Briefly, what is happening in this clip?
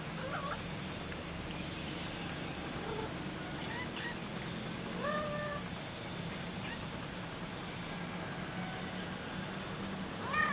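Mother cat and kittens calling back and forth: short rising-and-falling chirps and mews scattered through.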